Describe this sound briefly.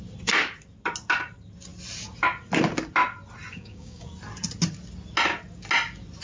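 Kitchen knife cutting peeled cassava on a wooden cutting board, the blade knocking against the board in irregular strokes, about a dozen of them.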